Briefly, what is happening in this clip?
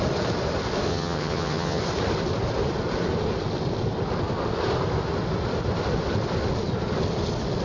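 Steady wind noise from air rushing over the microphone of a camera mounted on a hang glider in flight.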